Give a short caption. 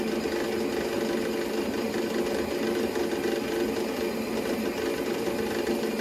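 Metal Master M32D floor drill press, with a three-phase motor, running under load as a 16 mm twist drill bores through a 10 mm metal plate in a single pass.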